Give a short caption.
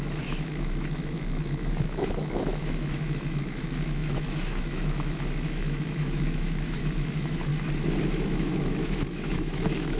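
Mountain bike riding over a dirt forest trail.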